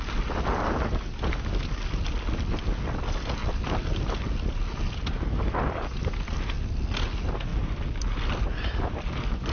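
Strong wind buffeting the camera microphone in a steady low rumble as a mountain bike rolls down a rocky dirt trail, with scattered short clatters from the tyres and bike over bumps and stones.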